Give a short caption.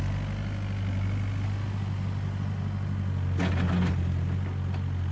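Diesel engine of a Doosan DX55WA wheeled excavator running steadily while the arm digs soil.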